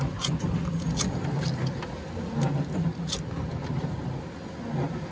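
A few sharp clicks of a lighter being flicked to burn the factory film off the inside of a tempered-glass dive mask lens, over a steady low rumble.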